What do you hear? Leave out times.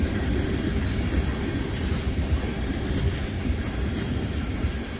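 Freight train of ethanol tank cars rolling steadily past a grade crossing, the wheels clacking over the rail joints with brief high wheel squeals now and then.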